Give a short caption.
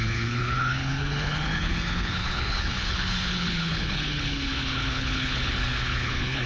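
1998 Suzuki GSX-R 600 SRAD's inline-four engine running under way, its pitch climbing and dropping several times as the bike accelerates and eases off through the bends, over a steady rush of wind noise.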